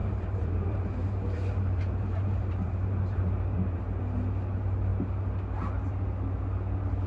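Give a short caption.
Steady low rumble of an E235-1000 series electric train heard from its cab, with faint voices in the background.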